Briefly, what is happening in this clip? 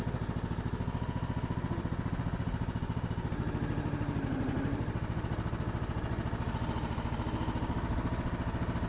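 Ride-on lawn mower's engine running steadily as the mower is driven across grass and onto aluminium loading ramps.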